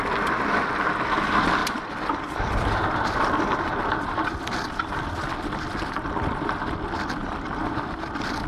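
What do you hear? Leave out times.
Mountain bike riding a dirt-and-grass singletrack trail: tyres rolling over dry leaves and grass, with frequent small clicks and rattles from the bike, and wind buffeting the microphone.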